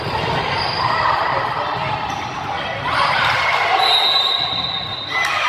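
Volleyball rally in a gymnasium: players and spectators calling and shouting, with the thumps of the ball being played. A high, steady squeal lasting about a second comes in around two-thirds of the way through.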